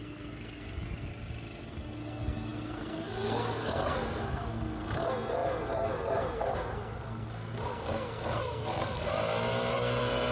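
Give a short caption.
Gas backpack leaf blower engine revved in several quick up-and-down blips.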